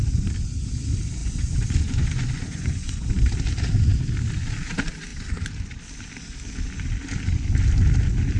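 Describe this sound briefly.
Wind noise rumbling on a GoPro's microphone while a mountain bike is ridden, with light clicks and rattles from the bike and tyres on the trail.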